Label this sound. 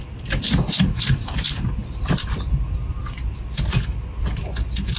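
nut driver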